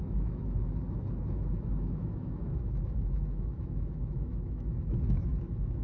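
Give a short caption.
Steady low rumble of road and engine noise inside a moving Nissan car's cabin, with a few faint clicks.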